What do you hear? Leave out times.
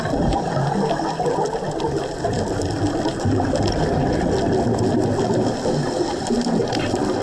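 Scuba regulator breathing underwater.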